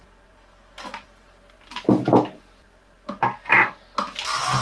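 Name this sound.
metal parts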